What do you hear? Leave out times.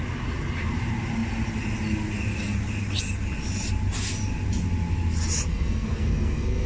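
Class 319 electric multiple unit at the platform, a low rumble that grows steadily louder, with several short, sharp hisses of air.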